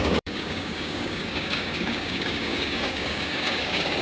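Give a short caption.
00 gauge model trains running on a small layout, with the locomotive motors whirring and the wheels clicking over the track.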